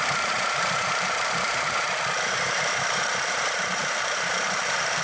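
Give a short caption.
Yamaha/Mariner 6E9 40 hp two-stroke outboard motor running steadily.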